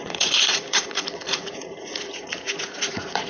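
Small clicks and taps with a brief paper rustle about half a second in as turmeric tea bags are handled, over a steady hum.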